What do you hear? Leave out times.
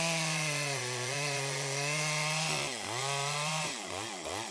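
Stihl chainsaw cutting a face notch into a large tree trunk.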